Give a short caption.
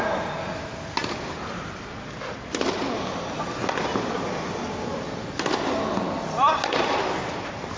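Tennis rally on a grass court.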